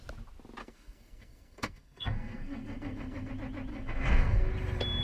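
John Deere tractor's diesel engine starting up in the cab about halfway through, then running with a steady low rumble that swells a second or so later. A few clicks come before it, and short high beeps from the cab sound near the end.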